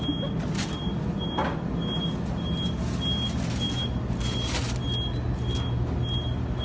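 Restaurant fryer timer beeping, short high beeps about twice a second, signalling that the fries are done. Underneath is a steady low kitchen hum, with a few knocks of containers being handled.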